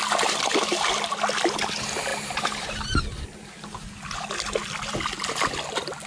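A small hooked bass splashing at the water's surface beside a boat as it is reeled in, with clicking and rustling from the spinning reel and handling. A single sharper knock about three seconds in.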